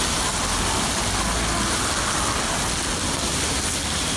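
Whole stuffed squid sizzling on a hot flat-top griddle: a steady hiss, with a low rumble underneath.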